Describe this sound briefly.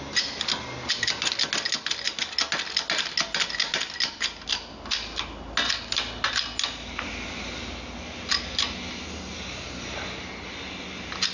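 Rapid runs of sharp metallic clicks and clinks from steel press tooling (a seal driver and an adapter plate) being handled and fitted on a hub in a shop press.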